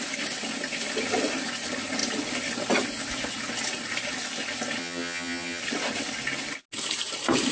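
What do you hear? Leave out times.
Water running and splashing, as at a tap or sink.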